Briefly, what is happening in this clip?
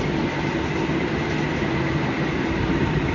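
Electric fan running with a steady whir and hum, a few faint constant tones held under it.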